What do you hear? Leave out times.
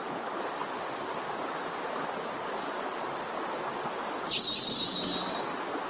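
Mountain stream flowing steadily over rocks.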